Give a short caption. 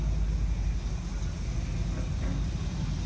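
Car engine running, a steady low rumble.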